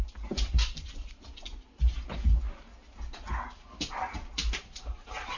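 Two large dogs play-fighting on a wooden floor: irregular scuffling, knocks and paw clicks, with a few short whimpering dog sounds about halfway through.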